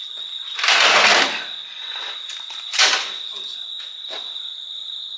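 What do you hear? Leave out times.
Crickets chirping steadily throughout, with scattered clanks and knocks of batteries and tools being handled in a truck's battery box.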